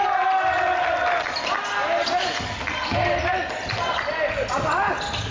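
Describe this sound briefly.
Live sound of a basketball game in a large indoor sports hall: the ball bouncing on the court among the players' and onlookers' voices and shouts, echoing off the hall's walls.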